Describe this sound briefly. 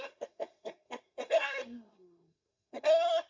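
Domestic hen cackling: three runs of short clucks, each ending in a longer drawn-out call. This is the cackle typical of a hen around laying.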